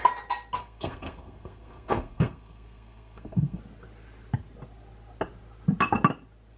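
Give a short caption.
A metal spoon stirring thick, bubbly batter in a glass jar, clinking against the glass in irregular taps.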